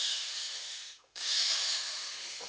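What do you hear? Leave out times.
Corded electric drill boring holes through a plastic filament spool.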